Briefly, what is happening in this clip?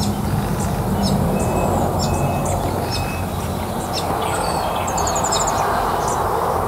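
Nature ambience of many small birds chirping and calling over a steady outdoor hiss.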